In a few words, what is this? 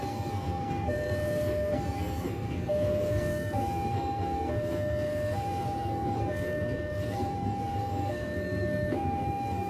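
crossing alarm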